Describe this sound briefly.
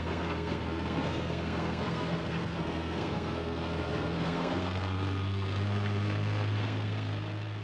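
Small tiller outboard motor on an aluminium skiff: a few knocks and clatter.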